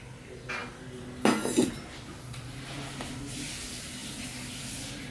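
Stainless steel bowl clattering twice against the table and plate about one and a half seconds in, with a short metallic ring, as it is emptied and put down. Then a soft, steady rustle of fingers mixing rice and vegetables on a steel plate.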